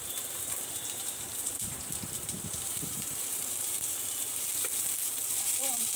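Chopped onions sizzling in hot oil with cumin seeds in a frying pan: a steady hiss that grows a little louder toward the end.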